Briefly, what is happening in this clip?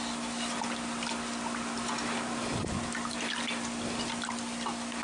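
Wooden spoon stirring a honey-and-water syrup in a metal pot.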